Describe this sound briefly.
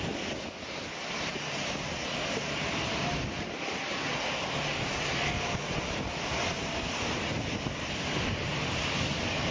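Airbus A321 jet engines on approach and landing: a loud, steady jet noise.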